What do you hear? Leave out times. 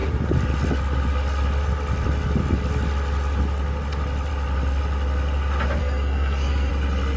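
Two hydraulic excavators, one a Komatsu, with their diesel engines running steadily under load while digging and dumping soil. A few sharp clanks cut through the engine sound.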